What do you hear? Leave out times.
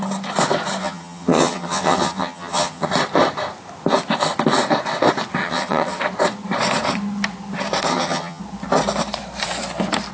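Pencil scratching on paper in many quick short strokes, sketching fur.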